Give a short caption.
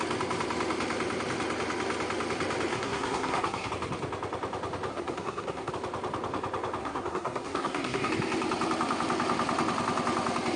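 Two-wheel power tiller's single-cylinder diesel engine running steadily with a fast, even beat while pulling an implement across a ploughed field.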